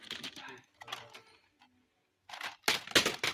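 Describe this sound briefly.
Plastic blister packs of diecast cars being handled on pegboard hooks.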